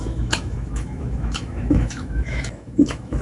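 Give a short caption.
A person eating rice and fish curry by hand, close to the microphone: chewing with many short, sharp wet clicks.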